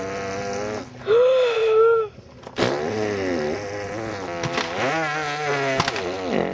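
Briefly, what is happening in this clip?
A person's voice imitating a motor scooter engine: a continuous buzzing 'vroom' whose pitch wavers up and down as if revving.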